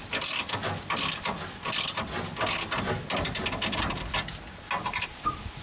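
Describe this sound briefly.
Socket ratchet clicking in quick runs as it tightens the U-bolt nuts on a leaf helper spring under a pickup's rear axle.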